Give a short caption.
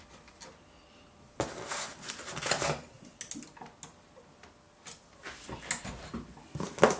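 Metal parts of a Remington Model 740 Woodsmaster's action clicking and scraping as its stiff recoil spring and rod are worked into place by hand. Irregular small clicks and short scrapes.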